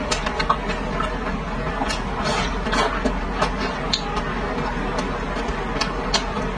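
Close-miked chewing of soft, fatty red-braised pork belly: wet mouth clicks and smacks at irregular intervals, over a steady low hum.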